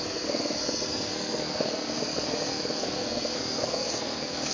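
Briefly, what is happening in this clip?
Pond-side chorus of insects and frogs.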